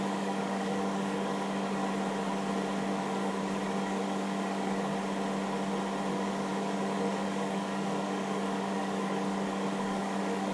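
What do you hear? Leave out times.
Hobby battery charger's cooling fan running steadily with a whirring hiss and a thin whine.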